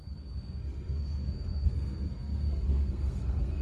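Tram running with a low rumble that grows louder through the first few seconds, over a faint steady high whine.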